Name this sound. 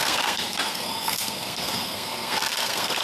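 plastic bag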